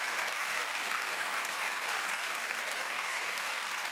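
Concert audience applauding and cheering steadily, a dense crackle of many hands clapping.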